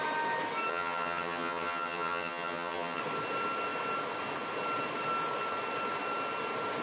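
Saxophone playing a short note, then holding one long, steady high note for about six seconds that fades out near the end, over the steady rush of river rapids.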